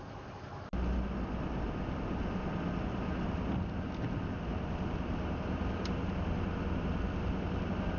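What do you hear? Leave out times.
Van engine and road noise heard from inside the cab while driving, with a few sharp ticks.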